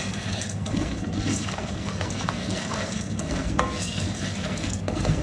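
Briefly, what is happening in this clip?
Popcorn kernels heating in hot oil in a covered pot: steady sizzling, scattered sharp ticks and light clinks of the metal pot.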